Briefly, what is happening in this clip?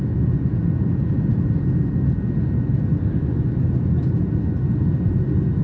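Cabin noise of a Boeing 737-800 climbing out after takeoff: its CFM56 jet engines and the airflow give a deep, steady rumble with a faint, high, steady whine above it.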